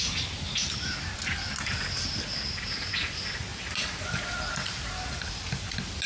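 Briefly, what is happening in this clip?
Metal spoon clinking and scraping on a ceramic plate in sharp, scattered clicks as boiled duck egg and sauce are spooned up, with a steady high hiss behind.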